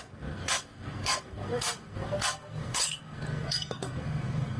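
Hammer blows on a steel bolt used as a drift, six sharp metal strikes about every 0.6 s, driving the worn wheel bearing out of a Peugeot 206's steering knuckle. A bit later there is a brief metallic clink and ringing as the bearing comes free.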